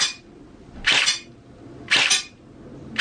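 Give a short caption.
HK416C electric airsoft replica (AEG) firing single shots on semi-auto, one sharp crack at a time.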